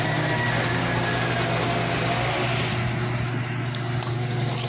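Steady low hum and hiss of room noise, the hiss easing about halfway through, with three light clicks near the end.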